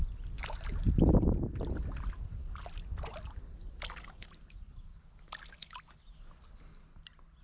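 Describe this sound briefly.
River water sloshing and splashing close to the microphone.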